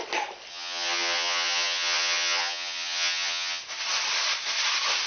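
Plastic bag crinkling and rustling steadily as it is handled and opened, with a few sharp clicks near the start.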